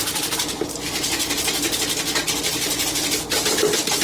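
Dried herbs, pepper and red pepper flakes rattling inside a small sealed plastic container shaken fast by hand to mix a dry rub, with brief pauses about a second in and again near the end.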